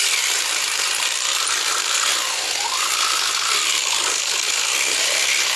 Sound effects > Objects / House appliances
MOTRElec-Samsung Galaxy Smartphone Brushing with Electric Toothbrush Nicholas Judy TDC
An electric toothbrush brushing someone's teeth.
Phone-recording, foley, teeth, toothbrush, electric, brush